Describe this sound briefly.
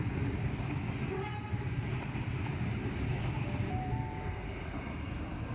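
Adelaide Metro 4000 class electric multiple unit rolling through the station on its rails.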